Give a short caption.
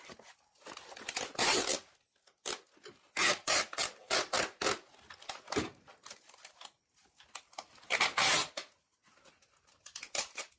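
Stiff brown desiccant paper crinkling and rustling as it is folded around a part, with adhesive tape pulled off the roll in several short, loud rips.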